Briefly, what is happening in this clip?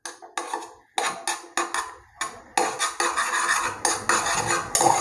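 Metal spoon clinking and scraping against a stainless steel pot while stirring ginger in melted butter. It starts as a few separate taps.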